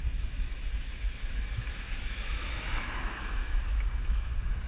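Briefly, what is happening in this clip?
Wind noise on the microphone during a mountain-bike ride, with a thin steady high tone throughout.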